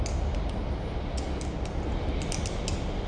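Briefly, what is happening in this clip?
Balisong (butterfly knife) being flipped by hand: irregular runs of sharp metallic clicks and clacks as the handles swing and knock together, over a steady low rumble.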